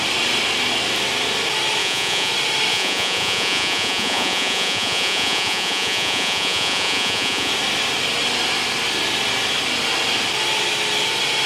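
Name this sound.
machine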